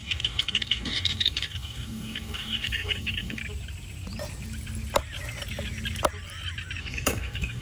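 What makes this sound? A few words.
cleaver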